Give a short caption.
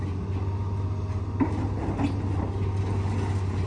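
Heavy hydraulic excavator (a Liebherr 954) running steadily with a low engine hum, under irregular knocks and clatter of demolition work.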